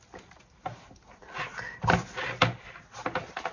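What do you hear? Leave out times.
Scissors snipping irregularly through a leather handbag's fabric lining, with rustling of the bag's fabric as it is handled between cuts.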